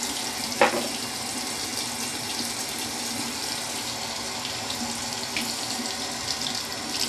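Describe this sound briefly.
Bathroom sink tap running steadily while shaving lather is rinsed off the face, with a few brief splashes or knocks.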